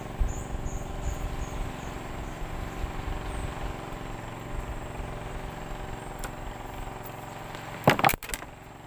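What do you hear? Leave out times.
An engine running steadily.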